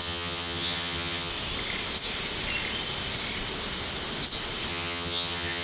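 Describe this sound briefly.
Steady high insect drone.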